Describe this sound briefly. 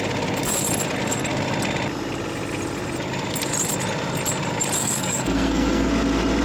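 Kubota B2601 compact tractor's three-cylinder diesel running as the tractor creeps forward onto a laid-out tire chain, with heavy steel chain links clinking and clanking against each other and the gravel as the rear tire rolls up onto them.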